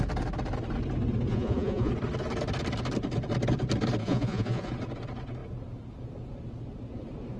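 Tunnel car wash heard from inside the car's cabin: wash brushes and water spray beating on the windshield and body over a low steady hum, a dense rapid patter that eases off and grows quieter about five and a half seconds in.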